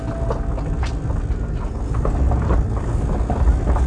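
A Mitsubishi L200 pickup converted to electric drive, rolling slowly over rough ground and heard from inside the cab. There is a low rumble with scattered light knocks and clunks, and no engine running.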